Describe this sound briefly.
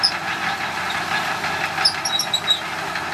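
Komatsu D65PX crawler bulldozer's diesel engine running under load as it pushes soil.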